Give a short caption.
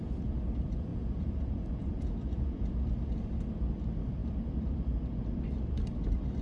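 Steady low rumble of a car's engine and tyres heard from inside the cabin while driving on a snow-covered road, with a few faint clicks.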